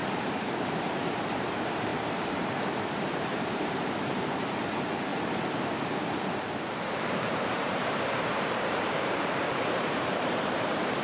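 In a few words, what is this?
river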